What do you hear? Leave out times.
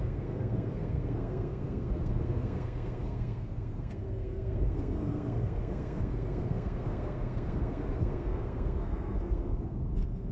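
Car driving on a highway, heard from inside the cabin: a steady low rumble of engine and tyres.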